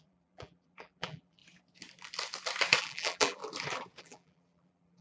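A hockey card pack's wrapper being torn open and crinkled by hand. A few light clicks and taps come first, then a dense tearing, crinkling rustle starts about one and a half seconds in and lasts a couple of seconds.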